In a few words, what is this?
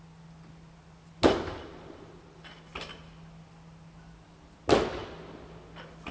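knock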